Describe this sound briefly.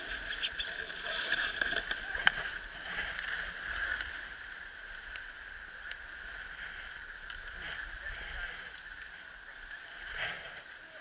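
Skis sliding and scraping over packed snow as a skier glides away from the lift, in uneven swells with a few small clicks, over a steady high hum.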